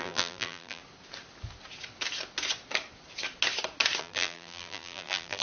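A deck of oracle cards being shuffled by hand: a run of irregular card snaps and flicks as cards slide through the deck.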